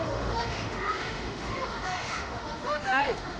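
Many young children chattering and calling out at once, their high voices overlapping, with one child's louder high-pitched call near the end.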